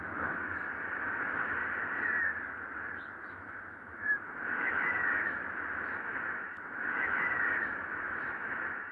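A flock of birds calling many at once, in a continuous cawing chorus that swells and fades every couple of seconds, with a few short higher cries.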